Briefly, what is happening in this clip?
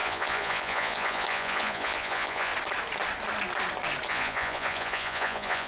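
Audience applauding, many hands clapping.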